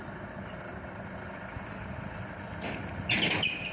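Forklift engine running steadily as it tows a wheeled cement silo. A little over three seconds in there is a short loud burst of noise, then a high squeal.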